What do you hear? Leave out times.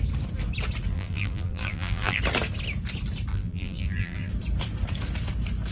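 Poultry calling.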